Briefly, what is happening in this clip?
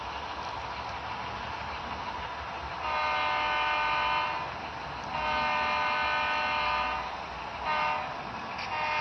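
HO scale model diesel locomotive's sound-system horn blowing long, long, short, long, the grade-crossing signal, over the steady running sound of the model train.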